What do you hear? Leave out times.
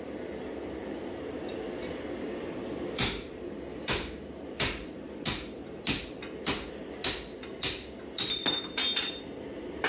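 Hand hammer striking a red-hot steel axe head held in a vise. There is one blow.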